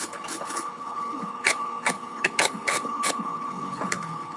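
Sharp metal clinks and knocks, about a dozen irregular taps, as a steel piece is handled and set upright in the slot of a welded steel jig on a steel workbench, over a steady high-pitched hum.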